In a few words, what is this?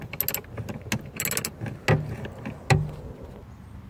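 socket wrench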